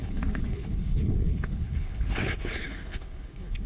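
Low, steady rumble of wind and motion noise on the camera microphone as the mountain bike rolls to a stop on a dirt trail, with a brief mumbled word a little past halfway.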